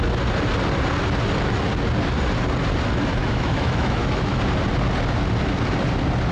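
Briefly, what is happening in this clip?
Space Shuttle Main Engine, a liquid-hydrogen/liquid-oxygen rocket engine, firing at full steady thrust on its test stand, heard from a distance as a loud, continuous deep rumble with a hissing top that holds the same level throughout.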